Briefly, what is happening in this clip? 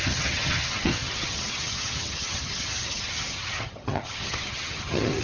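Hand polishing pad rubbing abrasive compound into the painted aluminium hood of a Ford Mustang.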